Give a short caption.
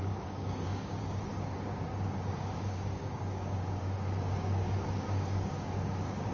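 Gravity-feed compressed-air spray gun hissing steadily as it sprays car paint, over a steady low hum.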